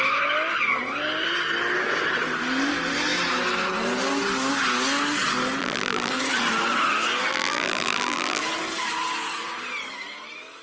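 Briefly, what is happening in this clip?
Drift cars' engines revving up and down hard as they slide, with tyres squealing and skidding.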